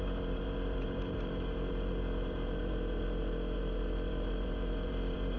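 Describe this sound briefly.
Onboard sound of an Elfin Crusader Formula Vee race car's 1200cc air-cooled VW flat-four engine running hard at racing speed.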